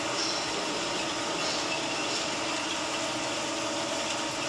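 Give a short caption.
Multi-spindle drilling machine running with a steady mechanical hum carrying several steady tones.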